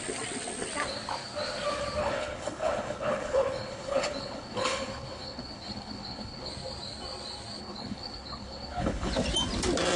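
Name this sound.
ambience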